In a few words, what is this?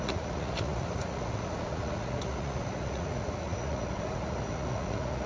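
power tool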